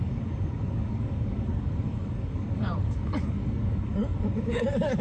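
Steady low rumble of a car heard from inside its cabin, with a woman laughing near the end.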